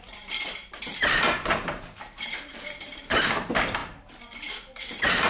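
Old wooden hand loom at work: a loud wooden clatter about every two seconds, with lighter knocks and clicks between.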